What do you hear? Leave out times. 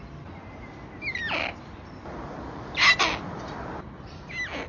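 Sulphur-crested cockatoos calling.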